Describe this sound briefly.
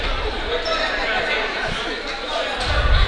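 Gymnasium ambience during a stoppage: a low murmur of crowd and player voices, with a basketball bouncing on the hardwood court a few times.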